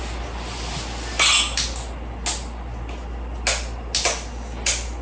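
Metal telescoping light stand being handled and adjusted: a scatter of short clicks and light metallic rattles from its sliding sections and locking knob, over a steady low hum.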